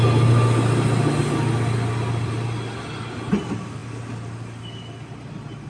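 Breng regional multiple-unit train pulling away from the platform, its low steady hum fading as it leaves, with a single clank about three seconds in.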